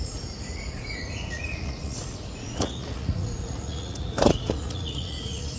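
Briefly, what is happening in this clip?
Small birds chirping and calling repeatedly over a steady low rumble, with a few sharp clicks scattered through.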